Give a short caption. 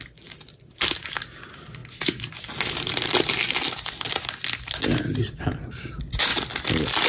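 A trading-card pack wrapper being crinkled and torn open by hand.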